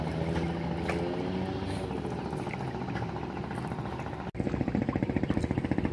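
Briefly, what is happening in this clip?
Small boat's motor running steadily under way, with water and wind noise.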